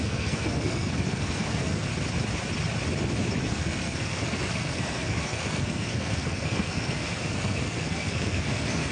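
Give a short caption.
Passenger boat's engine running steadily under way, with water rushing along the hull.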